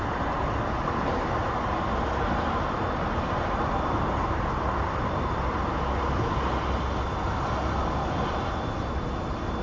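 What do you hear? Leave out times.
Continuous rush of distant busy motorway traffic, a steady, even wash of tyre and engine noise with a faint steady whine over it.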